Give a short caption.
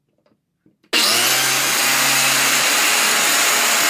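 Electric power saw cutting an access hole through a wall in four runs.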